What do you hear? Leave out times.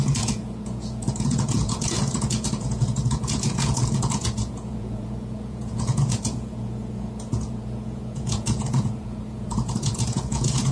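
Typing on a computer keyboard in bursts: quick runs of keystrokes broken by short pauses.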